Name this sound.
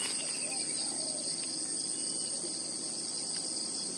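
rooster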